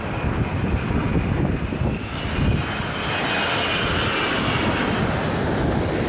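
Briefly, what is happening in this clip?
Airbus A380's four jet engines passing low overhead on final approach.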